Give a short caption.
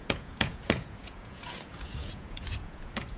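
Sharp taps and knocks of masonry work on stone blocks.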